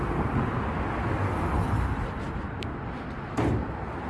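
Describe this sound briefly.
A few sharp metal knocks and bangs from an enclosed cargo trailer as its load is handled.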